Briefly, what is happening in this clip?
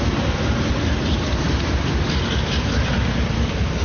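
CSX intermodal train's locomotive horn blowing for a grade crossing.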